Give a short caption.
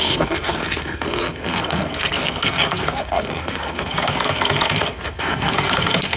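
Thor industrial sewing machine stitching a seam in pink boat-seat upholstery material, a rapid steady clatter of needle strokes.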